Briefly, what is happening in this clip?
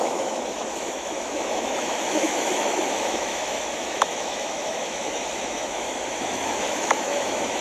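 Small waves washing onto a sandy beach.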